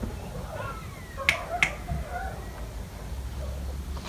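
Two sharp clicks about a third of a second apart, over faint sliding, voice-like calls in the background.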